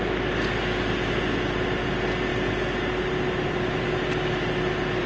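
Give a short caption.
Heavy diesel paving machinery, an asphalt paver and a dump truck, running steadily while the truck unloads blacktop into the paver.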